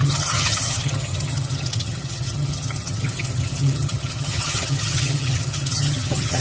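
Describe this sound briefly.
Sliced onions sizzling as they fry in oil in a metal pot while being browned, stirred with a wooden spatula that knocks against the pot now and then.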